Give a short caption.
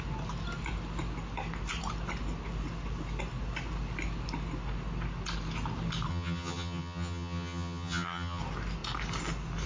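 A person biting and chewing food, heard as scattered faint wet clicks and smacks over a low steady hum.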